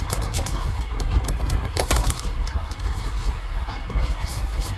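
Typing on a computer keyboard: a quick, irregular run of key clicks, thickest around two seconds in, over a low steady hum.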